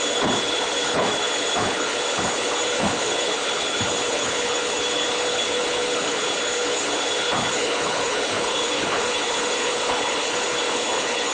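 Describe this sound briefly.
Canister vacuum cleaner running steadily with a constant whine, with short knocks as the nozzle and hose bump across the carpet.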